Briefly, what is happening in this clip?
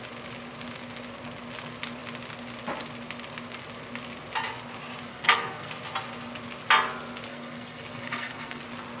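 Jeon frying in oil on a hot griddle, sizzling steadily, with irregular sharp clinks and taps of a metal spatula against the griddle. A faint steady hum runs underneath.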